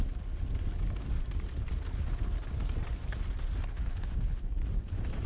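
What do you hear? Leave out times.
Heavy wind rumble on a helmet-mounted GoPro HERO4 microphone as a downhill mountain bike rolls out and gathers speed down a loose dirt trail.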